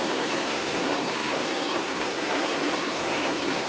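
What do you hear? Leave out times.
Heavy downpour mixed with small hail falling on the street and rooftops, a steady loud hiss.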